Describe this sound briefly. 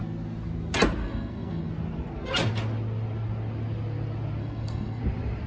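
Glass entrance door with a metal push bar.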